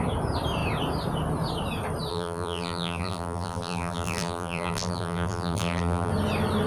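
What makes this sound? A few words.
rooster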